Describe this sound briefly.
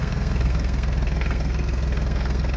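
A tractor engine runs with a low steady drone.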